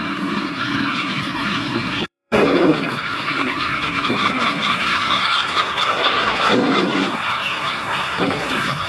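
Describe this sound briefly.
Magellanic penguin colony calling: many overlapping calls in a dense, continuous chorus.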